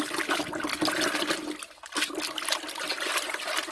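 Water sloshing and splashing in a bucket as a plastic toy is swished and scrubbed around by hand, with a brief lull about halfway through.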